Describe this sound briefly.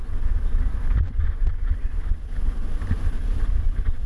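A mountain bike rolling fast over a dirt and rock singletrack, with heavy wind rumble on the microphone and scattered knocks and rattles from the bike over roots and stones.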